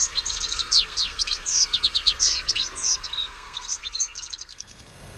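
Red-backed shrike singing: a chattering run of quick, varied short notes that include imitations of other sounds. It breaks off about four and a half seconds in.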